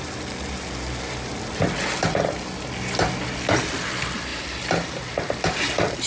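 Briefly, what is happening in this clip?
Boiled chicken pieces frying in onion-tomato masala with a steady sizzle, stirred with a slotted spatula that scrapes and knocks against the pan a dozen or so times at uneven intervals.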